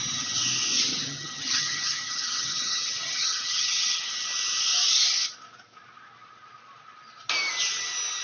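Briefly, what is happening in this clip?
Water jetting from a pistol-grip hose spray gun onto and through a car air-conditioning evaporator coil as it is rinsed clean: a steady hiss with a thin whistle.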